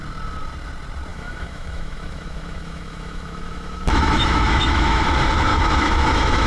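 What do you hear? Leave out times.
Road noise from a motorcycle riding through traffic: a steady rush of wind on the camera over the engine's low rumble.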